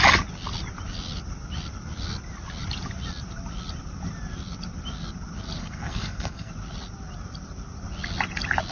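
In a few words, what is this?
insects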